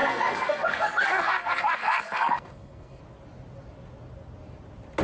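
Loud, rapid laughter that cuts off abruptly about two and a half seconds in, then a single sharp whack near the end as a hand strikes a wooden board.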